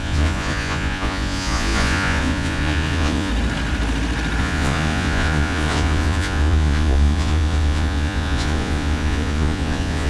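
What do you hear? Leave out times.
Off-road 4x4's engine running steadily at low speed, heard from inside the cab, with occasional knocks and rattles as it rolls over a rocky dirt track.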